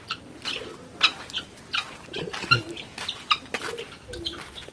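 Helmeted guinea fowl giving short, scattered chirping calls, a few each second.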